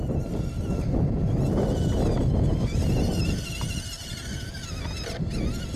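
Small electric motors and gears of radio-controlled crawler trucks whining as they drive, the pitch wavering as the throttle changes, over wind buffeting the microphone.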